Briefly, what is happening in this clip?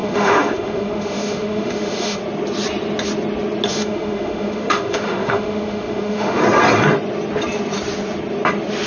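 Wire brush scraping flux-core weld slag off a steel plate in short bursts of strokes, with a few sharp metal clinks from a chipping hammer and the plate on the steel table. A steady low hum runs underneath.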